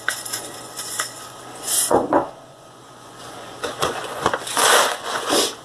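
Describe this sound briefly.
Dry dehydrated mixed vegetables scooped from a glass jar with a plastic measuring cup, clicking and scraping against the glass with two sharp knocks.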